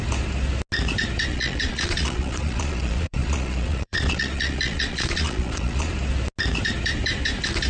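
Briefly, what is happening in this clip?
House gecko (Hemidactylus) calling.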